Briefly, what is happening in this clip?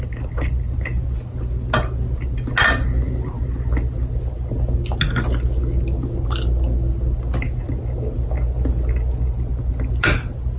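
Close-up chewing of soft breakfast food (waffle, eggs, hash browns), with a sharp click now and then as a metal fork taps and scrapes a glass plate.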